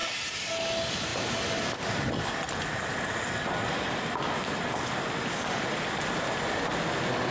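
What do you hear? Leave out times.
Loud, steady noise of an underground U-Bahn station, with a Berlin U-Bahn train standing at the platform.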